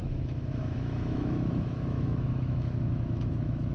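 Yamaha dirt bike engine running at low, steady revs as the bike rolls along a dirt path, heard from on the bike itself.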